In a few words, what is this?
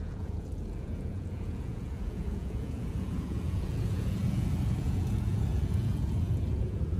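air dryer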